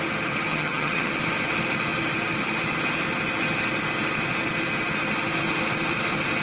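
Cat 320D excavator's diesel engine running steadily with a high whine from the hydraulic pump, while the main pump's flow adjusting screw is set to cure the machine's overload and low power.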